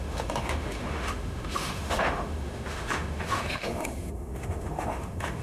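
Hardcover picture book being opened and its pages handled and turned: scattered soft taps and paper rustles, the fullest a little under halfway through.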